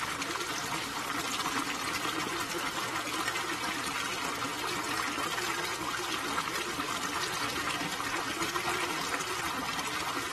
Beitou, Taipei - The sound of water
The sound of water drainage channels, Sony PCM D50